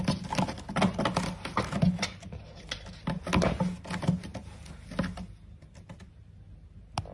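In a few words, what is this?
cat scratching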